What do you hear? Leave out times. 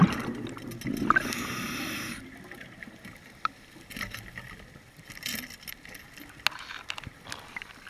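Scuba diver breathing through a demand regulator underwater.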